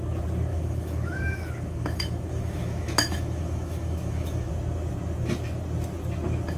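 Metal fork clinking a few times against a glass mixing bowl while dry flour and sugar are stirred, over a steady low hum. About a second in, a cat meows once, briefly.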